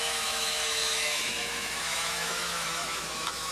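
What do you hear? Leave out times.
Gas chainsaw running at high revs as it cuts into a standing log.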